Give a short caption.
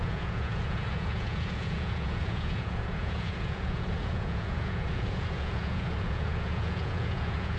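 Heavy farm machinery, a combine harvesting corn with a track tractor and grain cart alongside, running steadily: a low engine hum under an even rush of machine noise that holds without change.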